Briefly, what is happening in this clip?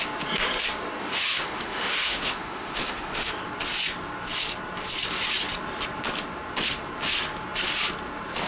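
Fingers and hands dabbing and rubbing paint across a canvas.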